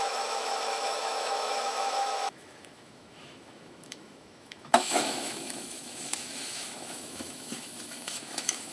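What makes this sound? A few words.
bandsaw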